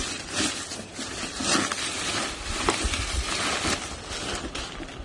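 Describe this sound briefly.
Plastic packaging and bubble wrap crinkling and rustling in irregular bursts as a parcel is unwrapped by hand.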